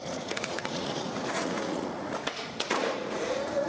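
A brief burst of TV static hiss, then skateboard wheels rolling over asphalt: a steady rough rumble with scattered clicks.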